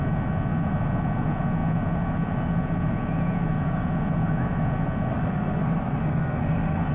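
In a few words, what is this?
background noise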